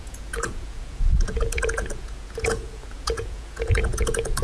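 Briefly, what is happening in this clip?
Computer keyboard typing: irregular runs of keystroke clicks, a few with heavier low thuds.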